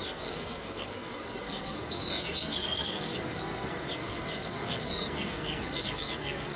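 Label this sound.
songbird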